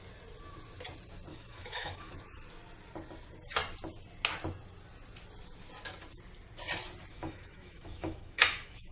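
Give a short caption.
A spoon stirring chickpeas and potatoes through thick masala in a cooking pan, scraping and knocking against the pan at irregular moments.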